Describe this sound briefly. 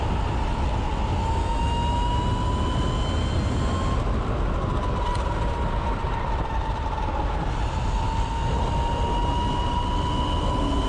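Whine of a Kawasaki KLX's electric conversion motor at road speed under heavy wind rush on the microphone. The whine holds steady.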